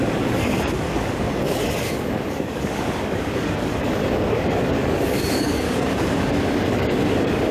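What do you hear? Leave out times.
Freight train cars rolling past close by: a steady rumble and clatter of wheels on the rails.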